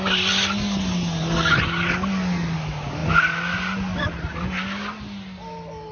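Car engine held at high revs, its pitch wavering slightly, while the tyres spin and squeal on asphalt in a smoky burnout.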